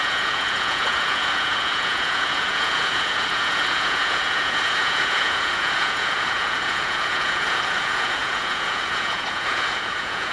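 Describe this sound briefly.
Riding noise from a Yamaha Axis 90 scooter at cruising speed: a steady rush of wind and road noise with the small two-stroke engine running underneath.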